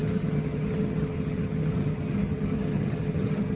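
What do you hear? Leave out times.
Trolleybus running, heard on board: a steady electrical hum under constant road noise, with the motor's whine gliding up and down in pitch as it speeds up and slows.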